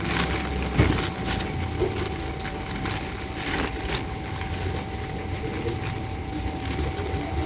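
Clear plastic bag holding a wiring harness crinkling lightly now and then as it is handled, with one sharp knock about a second in. Underneath runs a steady low rumble and a thin, steady high tone.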